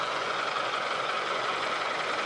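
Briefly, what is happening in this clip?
1992 Mack RD600 dump truck's Mack E6-300 inline-six diesel engine idling steadily.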